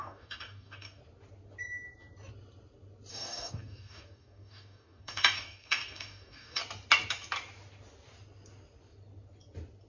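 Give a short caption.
Electric mini food chopper grinding prawn heads with a little water.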